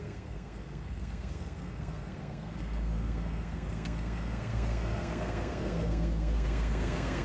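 Subwoofer cabinets in a sound test, playing deep bass notes that change pitch every second or so. The level steps up about three seconds in and again about six seconds in.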